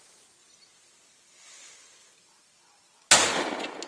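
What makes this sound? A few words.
gunshot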